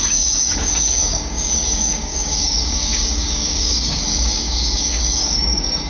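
Recorded swiftlet attraction calls playing through the swiftlet house's speakers, a steady high chirping, with a low hum underneath.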